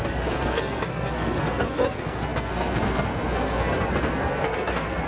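Ride-on miniature park train running along its track, a steady rumble with frequent clicks from the wheels on the rails.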